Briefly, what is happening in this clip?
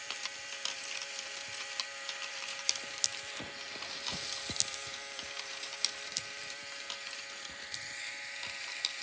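Lego GBC ball elevator running: a Lego motor turning its gear train gives a steady whine, with irregular plastic clicks and clacks as the small balls are lifted and drop through the module.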